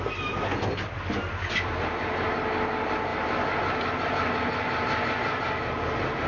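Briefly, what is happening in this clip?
A DE 22000-class diesel-electric locomotive running steadily at a standstill, a continuous engine hum with a steady whine.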